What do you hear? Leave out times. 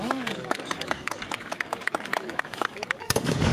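Many Japanese matchlock muskets (tanegashima) firing in rapid, overlapping succession, a dense crackle of sharp reports with a deep boom under them.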